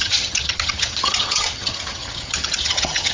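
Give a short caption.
Typing on a computer keyboard: several short bursts of rapid keystrokes with brief pauses between them.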